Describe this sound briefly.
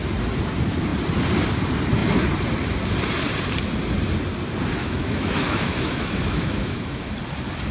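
Ocean surf rushing into a sea hole in the shoreline rock and draining back out, with water splashing over the rocks and wind buffeting the microphone.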